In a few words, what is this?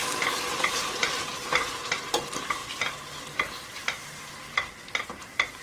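stirring pot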